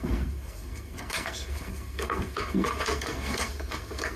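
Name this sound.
handling noise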